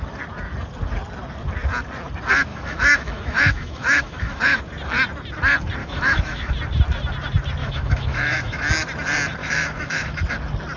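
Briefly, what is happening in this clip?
A flock of domestic ducks quacking.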